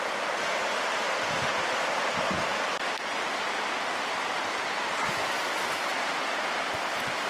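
Steady rushing outdoor background noise, even and unbroken, with one sharp click about three seconds in.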